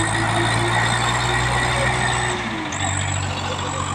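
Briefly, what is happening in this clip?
Diesel tractor engine running, pulling a trolley loaded with sand, its note rising and falling a little with the throttle.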